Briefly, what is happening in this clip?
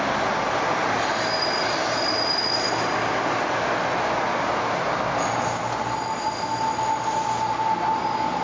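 KiHa 85 diesel railcar train pulling out and rolling past, its Cummins diesel engines running under the steady rumble of the wheels.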